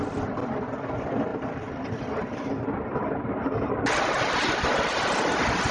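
Two-unit abrasive-belt lacquer sanding machine running: a steady machine hum and rush of motors, belts and blowers, which turns suddenly louder and hissier about four seconds in.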